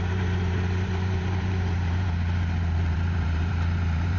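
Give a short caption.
Diesel engines of heavy earthmoving machinery, a bulldozer and a dump truck, running steadily with a loud low drone.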